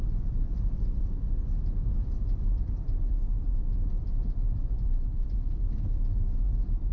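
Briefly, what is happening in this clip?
Steady low rumble of a vehicle driving on a paved road, heard from inside the cab: engine hum and tyre noise.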